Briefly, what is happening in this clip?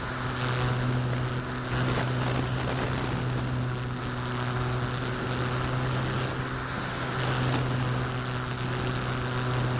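Electric brushless motor and propeller of a Parkzone Radian RC glider running steadily under power, heard from a camera on the airframe: a constant drone with wind rushing over it.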